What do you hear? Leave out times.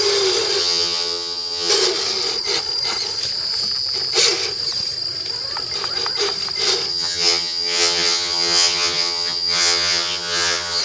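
Steady high-pitched chirring of forest insects, with scattered crackles and knocks from RC scale crawlers climbing over dry leaves and roots.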